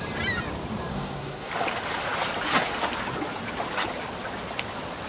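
A few short bird calls over steady wind and water noise, then water sloshing and splashing in irregular bursts, with the odd faint call.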